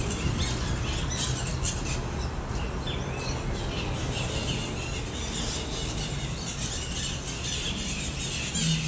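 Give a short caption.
A flock of parrots squawking and screeching, many shrill calls overlapping into a dense chatter, over low background noise.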